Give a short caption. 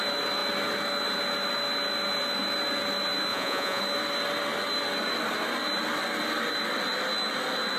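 Vacuum cleaners running as their nozzles are passed over cats' fur.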